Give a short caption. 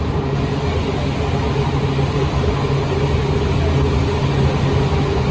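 Interior of an Alstom NS-93 rubber-tyred metro car running between stations: steady running noise with a low hum.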